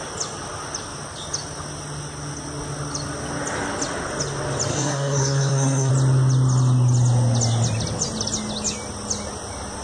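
A motor vehicle's engine passing: a low hum swells to its loudest about six and a half seconds in, then drops in pitch and fades. Insects tick and chirp rapidly throughout.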